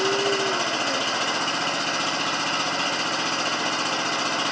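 Kohler 16 HP single-cylinder engine of a Roper T-20 garden tractor running steadily with an even, rapid beat, just after being started. A short whine rises over it about half a second in and slides down before fading.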